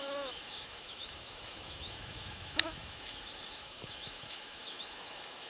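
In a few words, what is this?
insect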